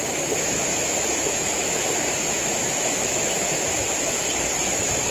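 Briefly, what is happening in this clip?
Steady rush of river water.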